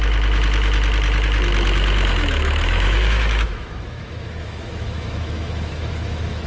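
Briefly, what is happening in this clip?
Deere 326D skid steer's diesel engine idling steadily after its broken-crankshaft repair.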